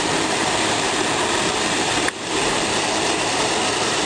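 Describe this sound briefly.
Helicopter running on the ground with its rotors turning: a loud, steady engine and rotor noise with steady tones.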